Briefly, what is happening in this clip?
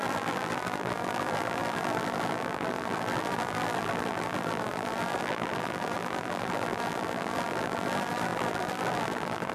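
A Parrot Disco fixed-wing drone's electric motor and rear pusher propeller whine steadily, the pitch rising and falling a little with throttle changes, over a rush of wind.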